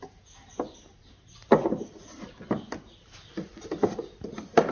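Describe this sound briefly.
Hand handling the plastic rear filter compartment of a switched-off AEG Öko Vampyr canister vacuum cleaner: a string of small clicks, taps and scrapes.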